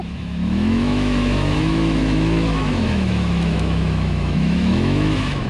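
Polaris Scrambler 1000 ATV engine running under load on a trail. Its pitch rises and falls several times as the throttle is opened and eased off.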